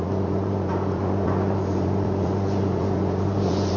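Steady low electrical hum, with a few faint light ticks.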